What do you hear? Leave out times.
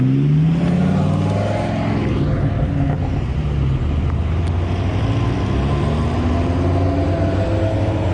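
Engines of a Lamborghini Huracán Evo and a supercharged V8 Ram TRX pickup idling and revving.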